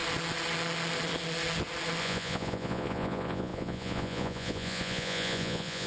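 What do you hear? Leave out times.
Multirotor drone's electric motors and propellers running in flight, heard from the onboard camera.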